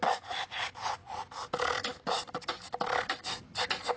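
Beatboxing through a handheld megaphone: quick percussive mouth sounds, several a second, without words.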